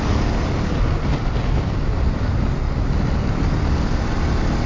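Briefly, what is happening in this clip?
Motorcycle engines running under way, heard from on board with wind rush, in a run of clips from different adventure and enduro bikes.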